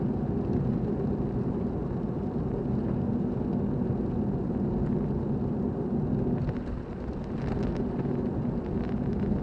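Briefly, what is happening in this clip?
Steady engine and road noise of a car being driven.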